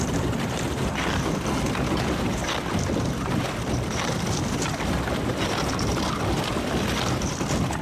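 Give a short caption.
Thin lake ice crunching and cracking as a canoe breaks a path through it, with scattered sharp cracks over a steady grinding noise and wind on the microphone.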